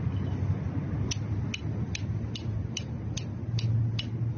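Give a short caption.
Metal tent stakes being hammered into the ground.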